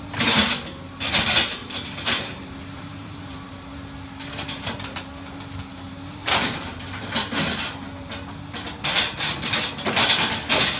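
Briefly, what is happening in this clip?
Excavator engine running with a steady hum while its toothed bucket digs into soil and roots, with repeated bursts of scraping and knocking as the bucket bites in and pulls.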